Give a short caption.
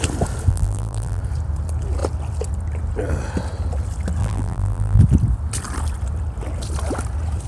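Water sloshing and splashing irregularly as someone wades through a shallow rocky creek.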